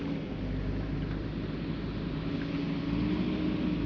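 Motorcycle engine running steadily while riding over a rough dirt road, with wind and road noise over it. The engine note rises a little about halfway through.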